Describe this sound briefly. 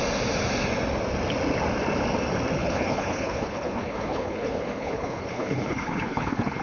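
Steady, muffled rushing noise of water heard through an underwater camera housing on a reef dive.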